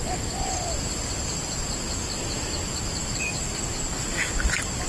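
Insects chirring steadily at a high pitch over a low rumble, with a few faint ticks near the end.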